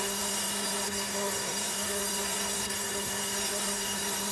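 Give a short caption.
Electrical hum and whine in a light aircraft's intercom audio: several steady tones.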